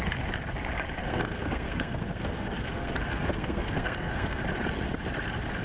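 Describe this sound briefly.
Wind buffeting a GoPro's microphone over the rumble of mountain-bike tyres rolling fast on a gravel fire road.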